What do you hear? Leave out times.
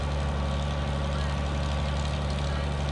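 Vintage tractor's engine running at a steady speed as the tractor drives along, heard up close from its hood beside the upright exhaust stack: an even, unchanging low drone.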